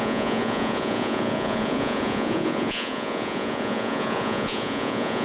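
Steady mechanical hum and hiss of room machinery, with two short sharp hisses, one about halfway through and one near the end.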